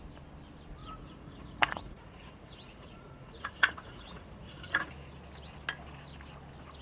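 Small birds chirping repeatedly, with four sharp, ringing clanks about a second apart as a metal basin is set down and handled on the ground.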